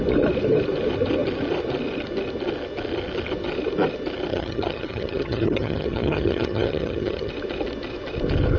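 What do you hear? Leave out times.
Scuba regulator exhaust heard underwater.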